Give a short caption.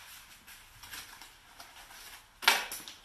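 Handling noises as a motorcycle charger is taken out and handled: scattered rustles and light knocks.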